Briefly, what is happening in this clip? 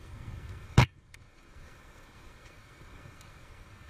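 Wind buffeting the microphone in uneven gusts, broken by two sharp knocks.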